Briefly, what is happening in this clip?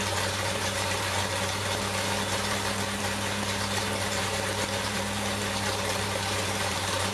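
454 cubic inch small-block Chevrolet stroker V8 race engine, with a solid roller cam, idling steadily on an engine dyno.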